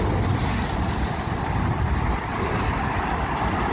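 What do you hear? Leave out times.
Steady low rumble of traffic on the bridge overhead.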